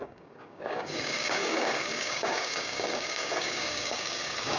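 Chopped green capsicum (bell pepper) tipped into hot oil in a pan, setting off a sudden sizzle about a second in that then carries on steadily, with a few light knocks as the pieces land.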